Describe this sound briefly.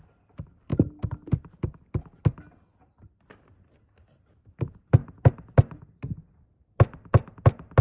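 Small waves washing onto a shell-strewn beach, swelling and falling.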